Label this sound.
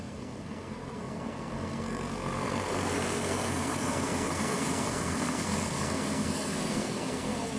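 go-kart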